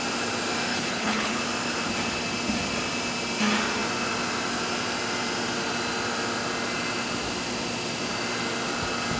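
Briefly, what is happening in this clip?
Atrump CNC vertical machining center running, a steady machine whine and hum with several fixed tones.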